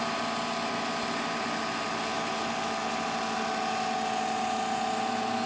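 Sun distributor tester's electric drive motor spinning a 1967 Oldsmobile 442 distributor at a steady speed: a continuous machine whine with several steady tones.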